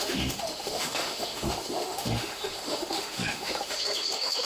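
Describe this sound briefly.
Chickens clucking and moving about, with many short knocks and taps.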